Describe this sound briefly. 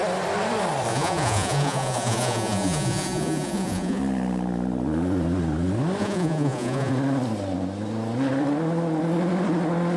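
Ford Focus WRC rally car's turbocharged four-cylinder engine driven hard on a loose forest stage. Its pitch climbs and drops again and again through gear changes and lifts.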